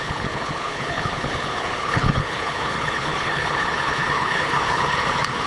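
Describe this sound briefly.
Go-kart engines running on a track, their pitch rising and falling with throttle, with a few short high squeals.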